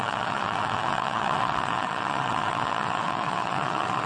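John Deere 6150R tractor's six-cylinder diesel engine idling steadily.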